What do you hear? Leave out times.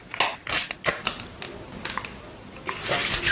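Close-miked ASMR sounds: a sheet mask crinkling as it is peeled, and a run of sharp clicks and taps from long acrylic nails on the face, with bursts of crinkly rustling.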